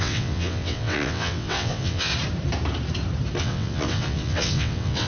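Light, irregular clicks and taps, a dozen or so spread over several seconds, from a small dog's claws and paws on a hard concrete floor and the props it works around.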